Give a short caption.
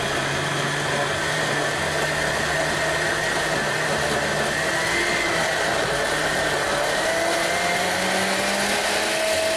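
Countertop blender with a glass jar running steadily, puréeing boiled whole orange pieces and sugar into marmalade.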